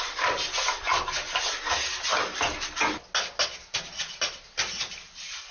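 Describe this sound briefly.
Hand saw rasping through soft, wet stone in fast back-and-forth strokes, cutting out a block for a stone stove.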